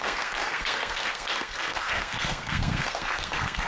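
A small group of people applauding, with many hand claps overlapping irregularly.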